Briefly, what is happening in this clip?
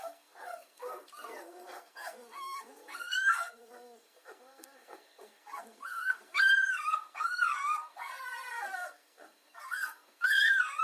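Two-week-old German shorthaired pointer puppies whimpering and squeaking. Many short squeaks come first.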